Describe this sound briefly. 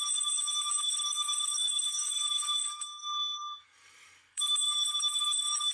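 A metal handbell shaken rapidly and continuously.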